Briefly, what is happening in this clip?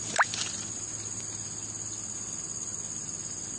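Steady, high-pitched drone of insects such as crickets or cicadas. It is broken by a few sharp clicks.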